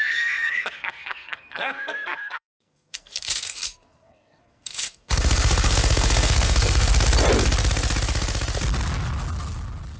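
A man's loud cackling laugh for nearly three seconds, then after a couple of short noises, a long continuous burst of rapid machine-gun fire lasting about five seconds, the loudest sound, dying away near the end.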